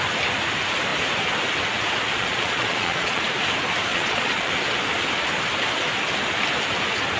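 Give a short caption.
Heavy rain pouring steadily on a roof and streaming off the eaves onto wet ground.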